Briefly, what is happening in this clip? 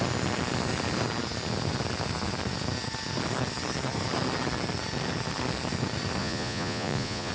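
Hitachi angle grinder with a cutting disc cutting through the copper winding ends of a tile-cutter armature: a loud, dense grinding noise over a high whine.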